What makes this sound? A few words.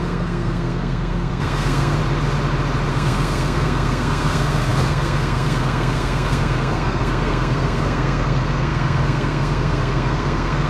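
tractor engine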